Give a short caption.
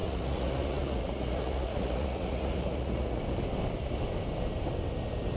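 Yamaha R3 motorcycle's parallel-twin engine running steadily at cruising speed, heard from the bike with heavy wind rushing over the microphone.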